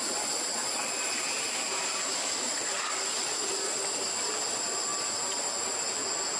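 Steady insect chorus in the forest, a continuous high-pitched drone, with one faint brief sound about three seconds in.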